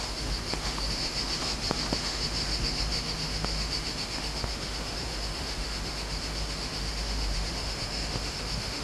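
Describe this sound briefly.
A steady, high-pitched insect chorus with a fast, even pulsing trill.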